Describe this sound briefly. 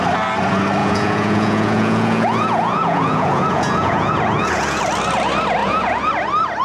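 Several emergency sirens on a passing procession of old fire engines and a vintage ambulance, overlapping: fast warbling yelp sirens and slower wailing sweeps.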